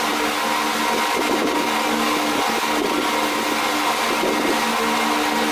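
A steady machine hum with hiss, and a few faint short scuffs about one and a half, two and a half and four and a half seconds in.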